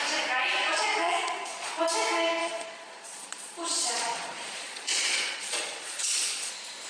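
An indistinct, high-pitched voice speaking in short phrases, with a few short knocks in between.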